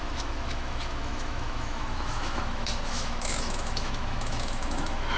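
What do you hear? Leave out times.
Keyless chuck of a Makita cordless drill being twisted tight by hand on a drill bit.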